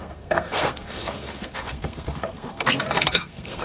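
Metal clinks and taps of a gimbal bearing installer tool being worked on the bearing in a stern-drive gimbal housing, with a quick run of clinks a little past three seconds, mixed with a man's heavy breathing from the effort.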